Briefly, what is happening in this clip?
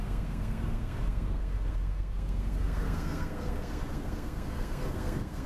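Heavy diesel truck engine running under way, with steady road rumble, heard from inside the cab.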